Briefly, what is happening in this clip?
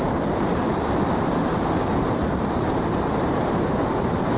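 Paramotor engine and propeller running steadily in flight, mixed with wind rushing over the microphone. The sound holds a constant level, with no change in throttle.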